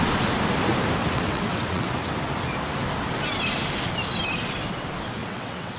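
A hiss of storm noise, thunder and rain, slowly dying away. About three seconds in, small birds chirp faintly a few times.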